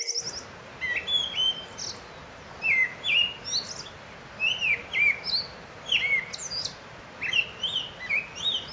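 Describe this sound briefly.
Birdsong: a steady run of short, sharp chirps in quick clusters, with the odd brief higher trill, over a steady background noise.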